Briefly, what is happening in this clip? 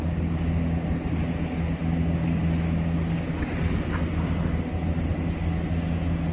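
Diesel engine of a mobile boat hoist (travel lift) running steadily, a constant low drone with no change in pitch, while the hoist holds a yacht in its slings.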